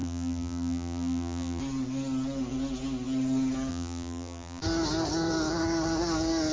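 A swarm of insects buzzing in a steady hum. A little before the end it switches abruptly to a louder, higher-pitched buzz, then cuts off suddenly.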